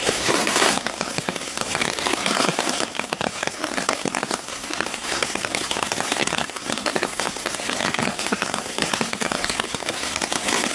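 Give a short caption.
Heavy rain falling, a steady dense hiss of rain with many individual drops striking close by.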